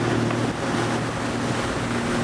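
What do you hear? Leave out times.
Tow boat's engine running steadily while it pulls a wakeboarder, a constant hum under the rush and hiss of churning water from the wake.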